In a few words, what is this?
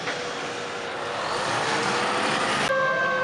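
fire truck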